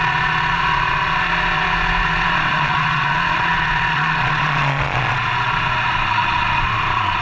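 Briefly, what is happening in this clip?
Motorcycle engine running at road speed, with wind and tyre noise.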